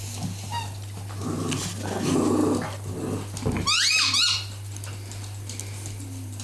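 Small dogs playing together, with a short run of high-pitched squeals about three and a half seconds in.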